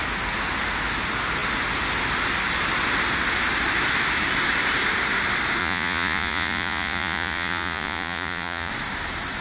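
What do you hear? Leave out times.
Steady outdoor background noise.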